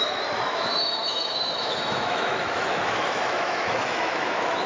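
Basketball game din in a gym: a steady wash of players' and spectators' voices and movement echoing off the hall, with a basketball bouncing on the court.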